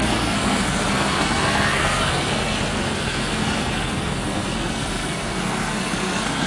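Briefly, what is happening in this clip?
Diesel engines of heavily loaded Mitsubishi Canter light trucks pulling past one after another, running continuously with the engine pitch climbing and falling several times as they accelerate.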